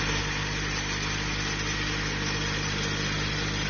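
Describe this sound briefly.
A 1985 Kubota B6200 compact tractor's small three-cylinder diesel running steadily while it drives a CAEB mini round baler through a hay windrow, the baler's pickup and rollers working.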